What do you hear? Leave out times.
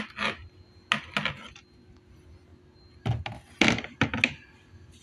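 Hard plastic knocking and clattering in three short bursts.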